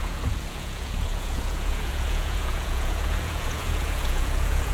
refrath, im letsch, holzbrücke, kleiner bach
abfahrt eines pkw, das plätschern des abfliessenden baches unter der brücke, morgendliche vögel udn mückenschwärme im sonnenlicht
soundmap nrw - social ambiences - sound in public spaces - in & outdoor nearfield recordings11:24